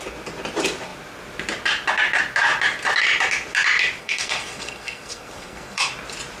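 3D-printed plastic rods being pushed into tight-fitting holes in a 3D-printed plastic mold: a run of scraping and clicking of hard plastic on plastic, with a single sharp click about five and a half seconds in.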